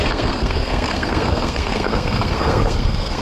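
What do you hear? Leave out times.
Full-suspension mountain bike descending a dirt trail: tyres rumbling over the ground and the bike clattering over roots and rocks, with frequent sharp knocks.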